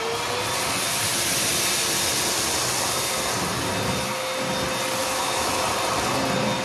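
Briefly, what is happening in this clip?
Raven EOR001 100-watt cordless stick vacuum running in turbo mode while picking up scattered rice and dust. Its motor whine rises as it spins up, holds steady with a couple of sharp clicks.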